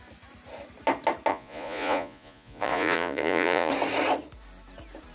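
Mitre gauge of a table saw being handled: a few sharp clicks about half a second in, then its guide bar sliding along the metal table's slot, a scraping rub that lasts about a second and a half.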